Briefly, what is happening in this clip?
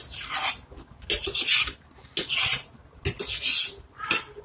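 Metal fork scraping and scooping across a plate in a string of short, irregular rasping strokes, with a faint squeak in between.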